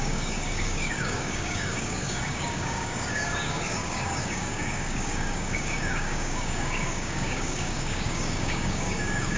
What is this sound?
Soundscapes > Urban
250721 050601 PH Dawn chorus and sunrise in Filipino suburb
Dawn chorus and sunrise in a Filipino suburb. I made this recording at about 5:15AM, from the terrace of a house located at Santa Monica Heights, which is a costal residential area near Calapan city (oriental Mindoro, Philippines). One can hear the atmosphere of this place during sunrise, with some crickets, dawn chorus from local birds that I don’t know, roosters and dogs barking in the distance, as well as some distant fishermen’s motorboats and traffic hum. At about #6:00, the cicadas slowly start to make some noise, and at #10:20, the bell from the nearby church starts ringing. Recorded in July 2025 with a Zoom H6essential (built-in XY microphones). Fade in/out applied in Audacity.
ambience, birds, cicadas, Philippines, residential, soundscape